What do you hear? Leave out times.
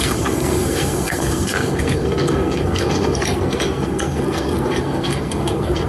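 Close-miked eating: chewing goat meat, offal and curried rice eaten by hand.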